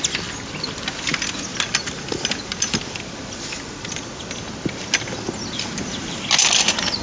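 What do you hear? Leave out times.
Irregular clicks, clatters and rustles of fishing gear being handled and a metal rod rest being set up on a stony bank.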